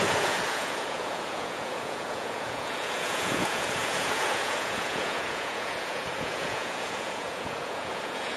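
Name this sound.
ocean waves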